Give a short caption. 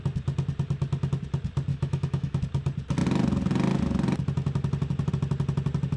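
Honda Fusion scooter's single-cylinder four-stroke engine running on its first start after ten years in storage, pulsing steadily at idle.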